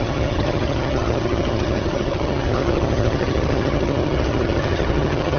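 A boat's engine running steadily under way, with a fast, even chug.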